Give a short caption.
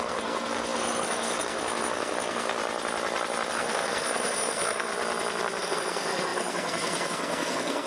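Bell 212 helicopter flying with an underslung load: the steady, rapid chop of its two-bladed main rotor over a turbine whine.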